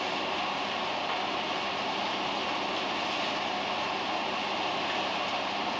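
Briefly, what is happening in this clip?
Steady sizzling of marinated tuna steaks frying in a hot pan.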